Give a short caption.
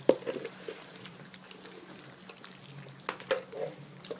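Golden retriever puppies eating puppy porridge from metal bowls: faint lapping and scattered small clicks.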